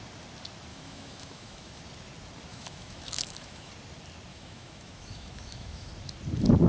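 Cat chewing a dead chipmunk: a few faint, sharp crunches and clicks, the clearest about three and a half seconds in. Near the end a loud low rumble sets in.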